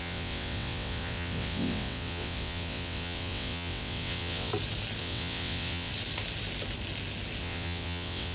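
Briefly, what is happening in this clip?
Pork slices sizzling on an electric grill pan: a steady frying hiss.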